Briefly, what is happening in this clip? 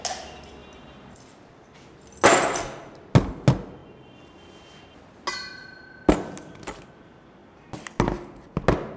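Handling noise: a string of knocks, thuds and clinks as things, among them a bunch of keys, are put down on a table.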